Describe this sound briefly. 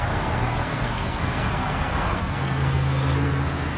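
Steady road traffic: a continuous rush of passing cars and trucks, with low engine hums that swell and fade as vehicles go by.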